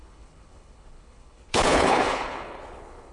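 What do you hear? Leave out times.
Glock 30 compact pistol firing .45 ACP.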